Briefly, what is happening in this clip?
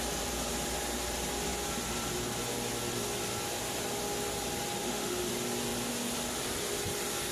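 Pool pump running steadily: an even rushing noise with a constant multi-tone motor hum.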